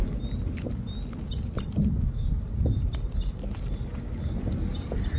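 A small bird chirping over and over in short, high notes over a steady low rumble, with a soft bump about one and a half seconds in.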